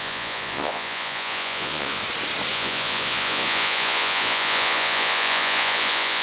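Surf washing on the beach, mixed with wind noise on the microphone, a steady rushing that swells a little toward the middle.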